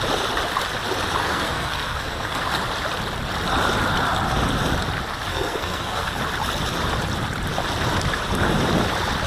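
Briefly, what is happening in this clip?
Gusty wind buffeting the microphone over the wash of choppy lake water.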